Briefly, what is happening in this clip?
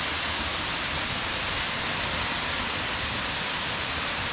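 Waterfall rushing steadily as its water pours over a rock ledge into the pool below, an even hiss heaviest in the higher range.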